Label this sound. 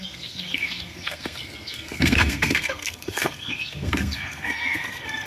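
birds, firewood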